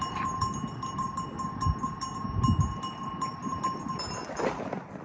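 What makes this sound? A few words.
cowbell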